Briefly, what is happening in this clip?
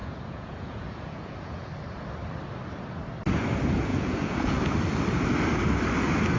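Ocean surf rushing onto a sandy beach, with wind on the microphone.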